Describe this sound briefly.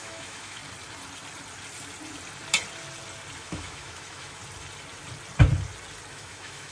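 Onion, ginger and whole spices (bay leaves, cinnamon, fenugreek) frying in hot oil in a pot, a steady sizzle that eases slightly. A few sharp knocks.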